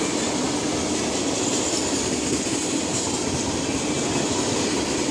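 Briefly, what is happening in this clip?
Freight train of tank cars rolling by, its steel wheels running on the rails in a steady, loud noise.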